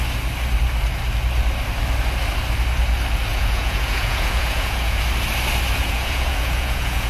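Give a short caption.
Low, steady engine drone from the LPG tanker ORKIM GAS SUCCESS passing close inshore, growing slowly louder as the ship draws nearer, over a hiss of small waves washing on shore rocks.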